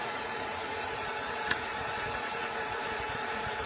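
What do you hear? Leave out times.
Metal lathe running steadily with a constant two-note whine, turning a titanium muzzle brake while the tool takes a light cut.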